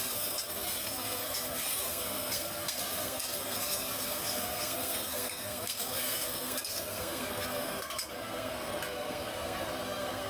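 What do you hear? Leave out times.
Metal spatula scraping and knocking against a wok again and again as a thick spice paste with chillies and petai is stirred and pressed around the pan.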